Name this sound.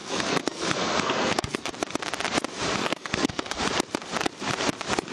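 fireworks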